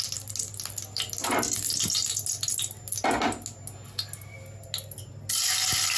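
Paneer cubes going into hot vegetable oil in a kadai, breaking into a steady frying sizzle about five and a half seconds in. Before that the oil is quieter, with a couple of short louder knocks.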